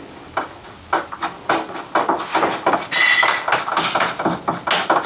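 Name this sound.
car body panel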